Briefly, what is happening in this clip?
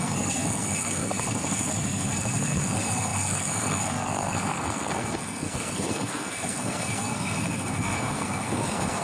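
Mil Mi-2 helicopter hovering close by: steady rotor noise with a thin, high-pitched turbine whine from its twin turboshaft engines running through it.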